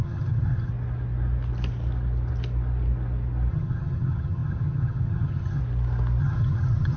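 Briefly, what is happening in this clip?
Steady low machine hum.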